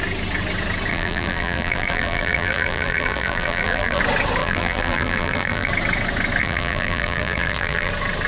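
Toyota Dyna's 3.0-litre 5L-E four-cylinder diesel engine idling steadily, with a light, rapid, even ticking over the low drone.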